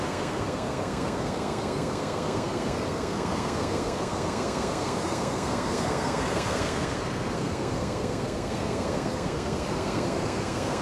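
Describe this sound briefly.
Ocean surf breaking on a rocky shore.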